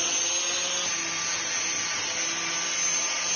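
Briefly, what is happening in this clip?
Hand sanding of the truck bed's steel side in a quick back-and-forth rhythm. After a cut, an angle grinder runs steadily against the steel bed floor with a high whine, stripping old paint and rust. After another cut, a paint spray gun hisses steadily over a steady hum.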